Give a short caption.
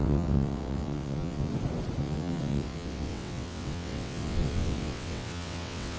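Rain falling steadily with rolling thunder.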